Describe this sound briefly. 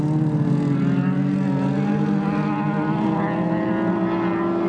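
Ice-racing cars' engines revving, several overlapping, their pitch climbing and dropping as they accelerate and ease off.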